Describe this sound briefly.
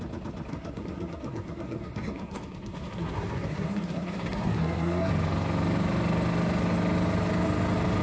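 Aixam Mega Multitruck's small two-cylinder Kubota diesel engine idling with a rapid, even chug.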